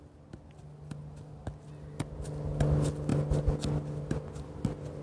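Soccer ball being juggled: light, even taps of foot on ball about twice a second, over a steady low hum.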